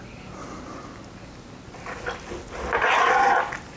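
Carving knife cutting through a smoked brisket's crust and meat and meeting the plastic cutting board. It is near silent at first, and the cutting sounds come in about two seconds in and are loudest near the end.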